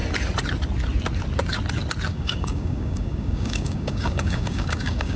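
Irregular crisp clicks and crunches of a golden snub-nosed monkey chewing a piece of fruit, over a steady low rumble.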